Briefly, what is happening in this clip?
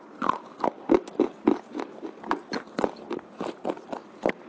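Slate pencils being bitten and chewed.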